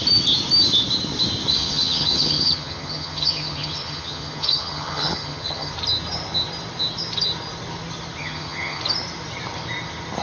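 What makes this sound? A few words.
birds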